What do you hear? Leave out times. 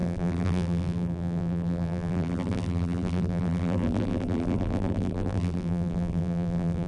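Car engine heard from inside the cabin, its pitch climbing and falling again and again as the car speeds up and eases off.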